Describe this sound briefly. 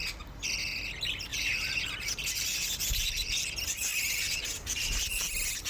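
A flock of budgerigars chattering and chirping without a break, a dense high-pitched twittering with the odd squawk.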